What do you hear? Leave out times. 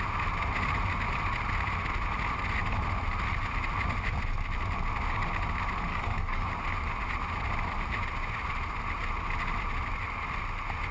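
Steady rush of wind and tyre noise heard from an action camera mounted on the outside of a moving car, beside the front wheel on a damp road: a loud, unbroken roar and hiss with a low rumble underneath.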